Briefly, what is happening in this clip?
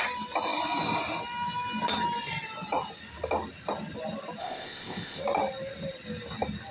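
Metal spoon clicking and scraping against a bowl while stirring grated raw potato with egg and cornflour, in irregular light ticks.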